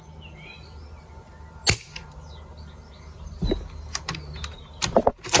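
APS M50 CO2 bolt-action airsoft rifle firing one shot, a single sharp crack about one and a half seconds in, at about 526 fps. A softer knock follows, then near the end a quick run of clicks and knocks as the shell-ejecting bolt is cycled.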